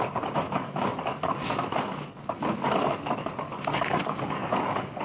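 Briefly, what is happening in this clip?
Glossy pages of a sticker album being handled and turned: a continuous papery rustle with a hand sliding over the paper, broken by sharp flaps as pages are flipped, about nine of them.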